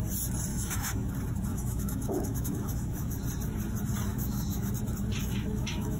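White colored pencil scratching on paper in short, scattered strokes, over a steady low hum.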